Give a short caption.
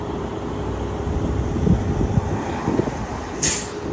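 Fire department command SUV driving past and pulling away, its engine and tyres a steady rumble.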